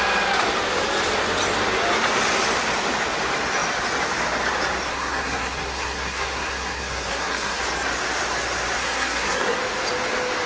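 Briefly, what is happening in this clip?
Small crawler bulldozer's diesel engine running under load as it pushes soil, with a steady low drone.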